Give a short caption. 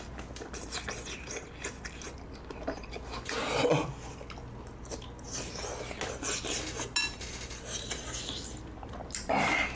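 Eating sounds: chopsticks clicking against a ceramic bowl while chewy rice cakes are chewed.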